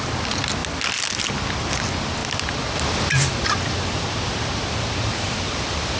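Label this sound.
paper bag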